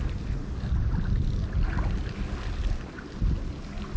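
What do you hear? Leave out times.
Wind buffeting the microphone, a low rumble that rises and falls in gusts, with a few brief faint clicks.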